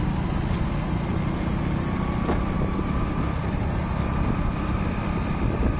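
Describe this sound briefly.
Vehicles driving on a paved road: a steady low rumble of engine and tyre noise.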